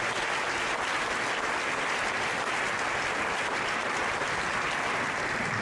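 Audience applauding, with steady clapping that dies away near the end.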